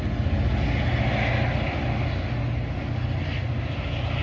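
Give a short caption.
Metra's EMD F40PHM-3 diesel locomotive pushing a commuter train away under power, its two-stroke prime mover giving a steady low drone that slowly fades as the train draws off.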